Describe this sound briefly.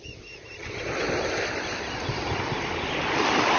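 Small surf waves washing onto a sandy beach.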